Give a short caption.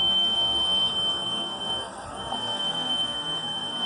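Golf cart's reverse warning buzzer sounding a steady high-pitched tone.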